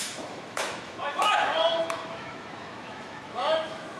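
Two sharp clacks of steel sidesword trainers striking, about half a second apart, followed by a man's shout lasting under a second and a short call near the end.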